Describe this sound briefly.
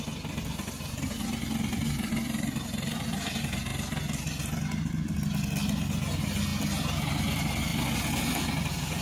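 Engine of a remote-controlled tracked slope mower running steadily under load as it drives through and cuts tall dry weeds, its level rising and falling a little as it works.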